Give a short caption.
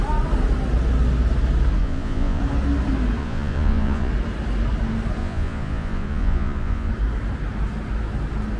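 Busy city-intersection traffic: car, bus and motorcycle engines running and passing.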